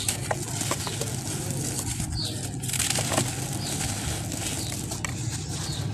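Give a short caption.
Molded clumps of dry red sand crunching and crumbling as hands squeeze and break them, with loose gritty sand trickling and pattering down, a dense run of small irregular crackles.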